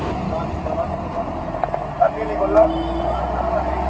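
Steady rumble of a road vehicle's ride and street traffic heard from inside the vehicle, the low rumble growing stronger about halfway through.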